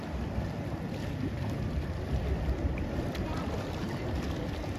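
Wind buffeting the microphone over open water: a steady low rumble and hiss, with sea water lapping.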